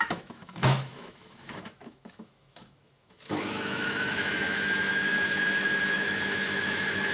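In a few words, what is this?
food processor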